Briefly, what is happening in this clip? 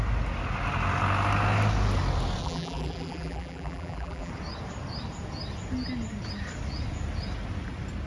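A car passes on the road.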